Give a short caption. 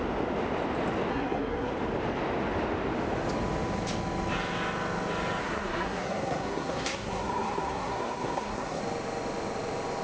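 New York City subway train standing at a station platform, its onboard equipment giving off a steady hum.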